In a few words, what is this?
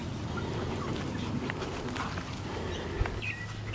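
bird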